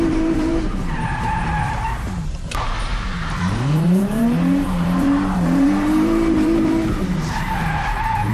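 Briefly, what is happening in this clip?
Nissan 350Z's 3.5-litre V6 revving up and dropping back again and again as the car is drifted through a figure-eight on wet tarmac, heard from inside the cabin.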